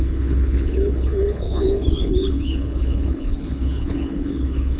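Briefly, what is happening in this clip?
Wind rumbling on the microphone, with small birds chirping now and then over a faint, steady high whine.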